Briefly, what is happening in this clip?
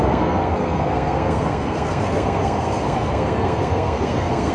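Shinkansen train, with E5-series cars, running along the platform track of an underground station: a steady, loud rumble of wheels on rail, echoing in the enclosed station.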